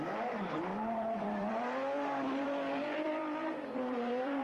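BMW 6 Series (E24) rally car's straight-six engine: the note swoops down and up through a corner, then climbs steadily as the car accelerates away, with a short drop near the end as it shifts up a gear.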